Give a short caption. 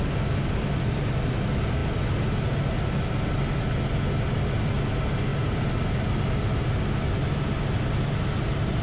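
Helicopter in cruising flight heard from inside the cabin: a loud, steady engine and rotor drone with a thin, constant whine above it.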